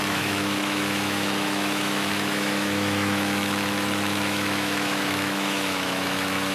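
Paramotor engine and propeller running steadily at high power during the climb just after takeoff, with a rushing hiss over it. The engine's pitch dips slightly about six seconds in.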